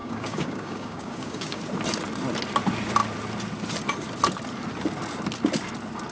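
Land Rover Discovery Mk1 driving slowly over a rough off-road track, heard from inside the cab: a low, steady engine hum with irregular knocks and rattles as the vehicle jolts over the bumps.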